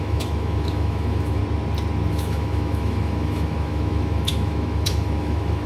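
Close-up eating sounds: scattered small sharp clicks and wet smacks of chewing and of fingers working food in a stone mortar, with two louder clicks a little past the middle. A steady low electrical hum lies underneath.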